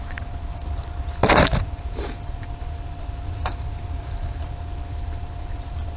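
A single short clatter about one and a half seconds in, followed by two faint clicks, over a steady low rumble and a faint steady hum.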